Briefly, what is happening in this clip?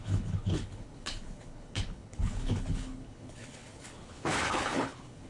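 Trading cards and their packaging being handled off-camera: scattered light clicks and rustles.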